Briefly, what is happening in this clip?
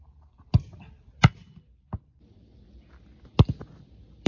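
A football being punted again and again.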